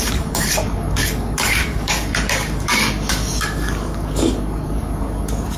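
Eating sounds at a meal: a string of irregular short clicks and smacks from chewing and from food being taken from a plate, with light clinks of dishes.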